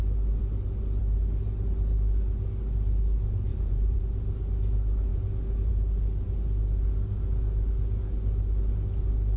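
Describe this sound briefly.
A harbour ferry's engines running steadily under way: a loud, even low rumble with a steady hum held throughout.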